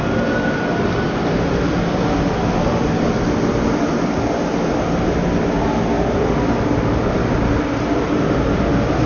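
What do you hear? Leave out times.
Large-scale garden-railway train running along its track, heard from on board: a steady rumble of wheels on the rails.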